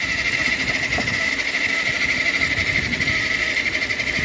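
Electric chainsaw's universal motor, run through a light dimmer as an e-bike drive, whining steadily at a high pitch while the bike rides along, over a low uneven rumble of wind and tyres on the road.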